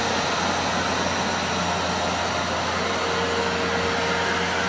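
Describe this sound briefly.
Hoover Dual Power Max upright carpet cleaner running steadily while extracting on carpet, a loud even motor-and-suction noise with a faint tone that comes and goes.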